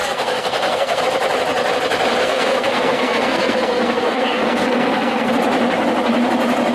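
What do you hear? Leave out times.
Narrow gauge steam locomotive working, a fast, even run of exhaust beats that grows steadily louder as the train approaches.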